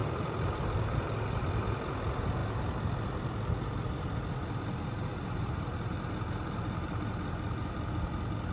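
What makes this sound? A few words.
truck engine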